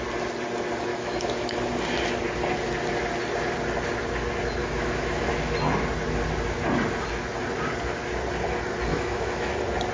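Steady low electric hum of a small motor-driven display turntable turning the model tractors, with a couple of faint taps about six and seven seconds in.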